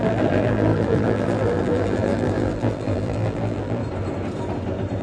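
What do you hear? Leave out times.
Vintage electric street trams running on track: a steady whirr of traction motors and gears with the rumble of steel wheels on the rails, and a couple of sharp clicks from the wheels.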